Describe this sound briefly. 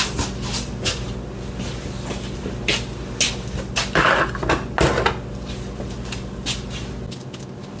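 Scattered clicks, knocks and clatter of kitchen things being handled, such as cupboards, dishes and pans.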